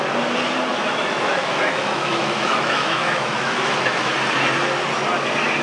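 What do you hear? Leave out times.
BriSCA F1 stock cars' V8 race engines running around the track, a steady loud din with a voice talking over it.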